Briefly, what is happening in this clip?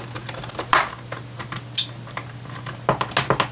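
Small Phillips screwdriver clicking and tapping on a screw in a laptop's base panel: a scatter of irregular light clicks.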